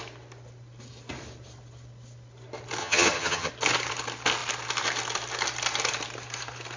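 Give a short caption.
Crinkling and rustling of an Oreo cookie pack's plastic wrapper as it is opened and handled, in irregular bursts over a steady low hum.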